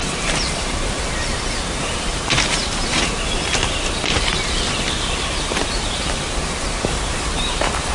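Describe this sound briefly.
Birds chirping.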